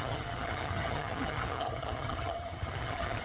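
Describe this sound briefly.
Wind rushing over a bicycle-mounted camera's microphone while riding at speed, a steady low rumble, with the hiss of tyres on a wet road.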